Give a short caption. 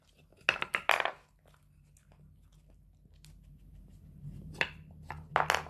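A small dog nosing wooden pegs out of a wooden treat-puzzle board: a handful of sharp wooden knocks and clatters, with crunching as it eats the treats hidden underneath.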